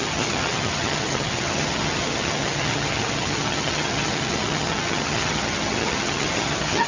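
Rushing water of a mountain stream or falls: a steady, even roar. A brief sharp click about six and a half seconds in.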